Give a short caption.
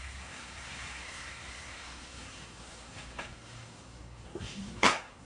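Bubble wrap popping under the wheels of a heavy, roughly 300-pound electric wheelchair, sounding like firecrackers.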